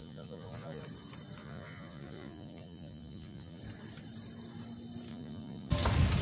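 Crickets trilling in one steady, high-pitched, unbroken chorus. Near the end a broad rush of wind noise comes in over it.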